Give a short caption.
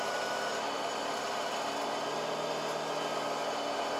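Tractor engine running steadily under load, driving a rear-mounted Kobashi rotary tiller that churns through grassy soil.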